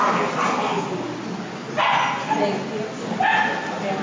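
A dog barking a few times, about a second and a half apart, over a hall murmur of voices.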